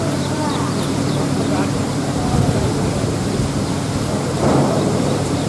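Steady low hum under faint, distant talk, with a brief louder sound about four and a half seconds in.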